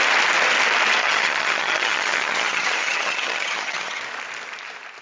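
Audience applauding, fading out steadily until it stops.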